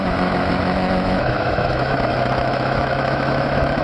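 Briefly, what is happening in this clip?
Motorcycle engine running on the move, its pitch rising and falling with the throttle and dropping suddenly a few times, over a steady rush of wind and road noise.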